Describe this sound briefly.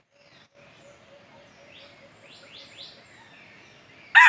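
Red junglefowl rooster crowing.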